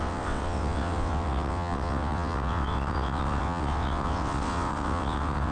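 High-reach demolition excavator's diesel engine running steadily, a constant low hum and rumble, with a few faint high chirps above it.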